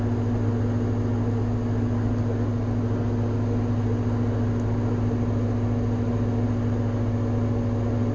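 Steady low hum with an even hiss underneath: constant background noise of a room or recording setup, unchanging throughout.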